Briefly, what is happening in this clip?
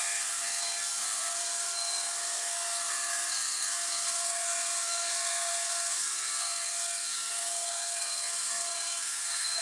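Handheld electric paint sprayer running steadily while spraying paint: a constant hiss of air and spray with a steady motor whine.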